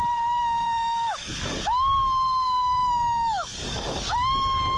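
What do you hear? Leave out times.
A woman screaming while riding a zipline: three long held screams at one high pitch.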